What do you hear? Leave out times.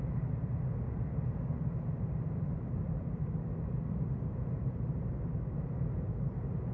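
Cabin noise of a Puyuma Express TEMU2000 tilting electric multiple unit running: a steady low rumble and rush of the train in motion, heard inside the passenger car.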